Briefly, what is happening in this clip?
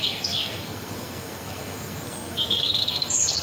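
A songbird singing, about five phrases each a quick run of notes falling in pitch, some ending in a short higher note.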